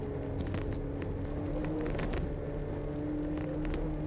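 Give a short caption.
Porsche 924's four-cylinder engine pulling hard under load, heard from inside the car's cabin.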